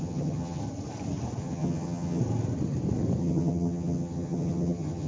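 Wind buffeting the microphone over the low rumble of a moving vehicle, a steady rough roar.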